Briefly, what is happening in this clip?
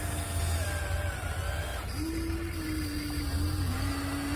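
Huina 1593 RC excavator's small electric motors whining as it works its arm and tracks, the pitch sliding up and down with the load over a steady low hum. A steady hiss of running stream water lies under it.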